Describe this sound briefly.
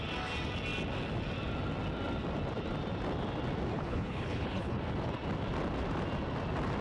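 Loud, steady wind rushing over the microphone, mixed with the road and engine noise of a moving vehicle.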